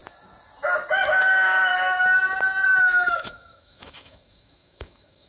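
A rooster crowing once: one long call lasting about two and a half seconds, starting about a second in, its pitch dipping slightly as it ends. A steady high-pitched hiss runs underneath.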